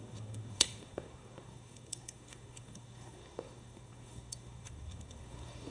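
Hair-cutting shears snipping through wet hair: a handful of separate, crisp snips spread out, the sharpest about a second in, over a low steady hum.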